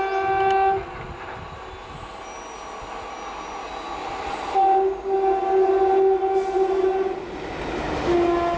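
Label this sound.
train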